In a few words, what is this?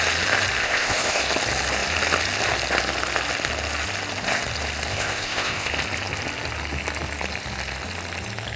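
frying meat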